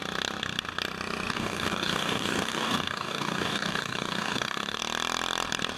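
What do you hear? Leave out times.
Riding lawn mower engines running and revving up and down, heard from a helmet camera on one of the racing mowers, with frequent knocks and rattles from the bumpy ride over dirt.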